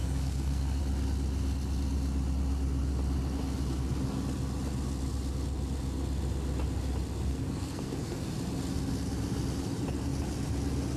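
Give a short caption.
Diesel locomotive's engine running with a deep, steady drone as it hauls a passenger train past.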